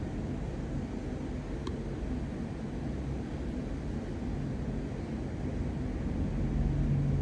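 Steady low background hum of the room, with a faint click about one and a half seconds in.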